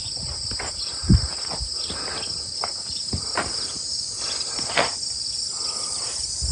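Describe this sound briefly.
Insects chirring steadily in the background, with soft footsteps on grass.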